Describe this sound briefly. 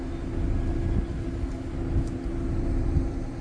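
Steady hum of an idling car heard from inside the cabin.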